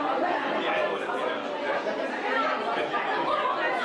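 Several people talking at once, indistinct overlapping chatter with no single clear voice.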